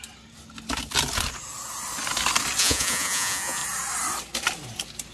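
Young barn owl hissing defensively in an attack posture: a loud, long hiss starting about one and a half seconds in and lasting around two and a half seconds, with a few sharp clicks before and after it.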